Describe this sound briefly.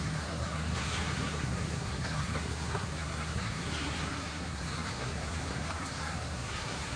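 Steady low hum of a distant motor over a faint background hiss.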